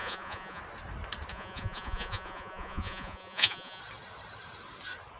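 Light, irregularly spaced clicks and ticks of bicycle parts and tools being handled as the disc-brake conversion is finished, with a short hiss-like rustle about three and a half seconds in.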